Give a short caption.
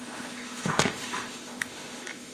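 Kitchenware being handled: a few light knocks.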